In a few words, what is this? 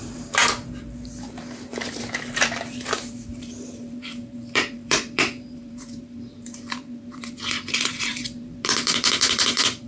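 plastic toys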